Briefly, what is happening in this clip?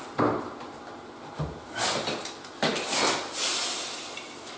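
An oak door being handled in its frame during fitting: a few wooden knocks and bumps.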